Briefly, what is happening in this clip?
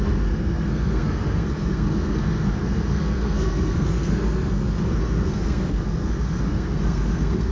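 Steady running noise of a double-deck push-pull train heard from the driver's cab: a dense rumble of wheels on rails and the train underway.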